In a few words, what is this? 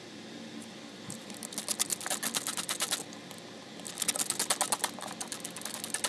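spray bottle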